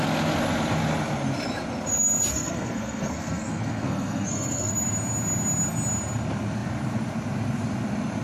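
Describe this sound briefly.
Mack LEU garbage truck's diesel engine running steadily at a raised speed.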